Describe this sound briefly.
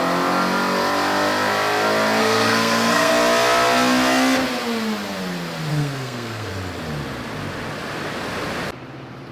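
Honda K24 four-cylinder engine making a full-throttle dyno pull with its intake cam set at 30 degrees.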